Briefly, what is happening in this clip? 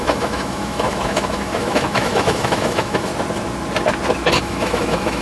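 Plastic housing of a standby lamp being handled and reassembled: scattered clicks and light knocks of plastic parts.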